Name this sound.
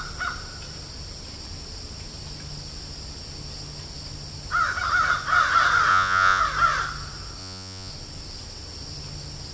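animal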